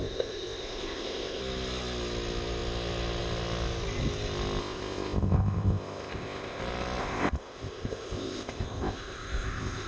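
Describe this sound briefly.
Old two-stroke moped engine running on the move, its pitch sinking and climbing again several times.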